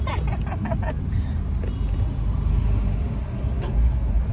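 Low, steady rumble of a car heard from inside the cabin, with a few short clicks in the first second.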